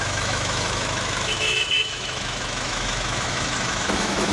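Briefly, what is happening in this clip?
Street traffic.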